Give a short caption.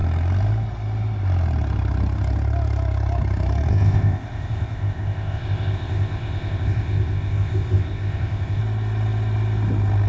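Diesel tractor engine idling.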